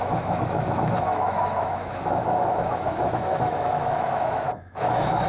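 Power drill running steadily as its bit bores into a rusted, seized steel screw, drilling a pilot hole through it for removal. The drill stops briefly about four and a half seconds in and then starts again.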